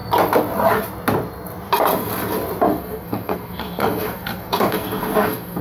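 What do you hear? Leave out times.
Wooden spatula knocking and scraping against the side of a cooking pot while stirring cooked rice.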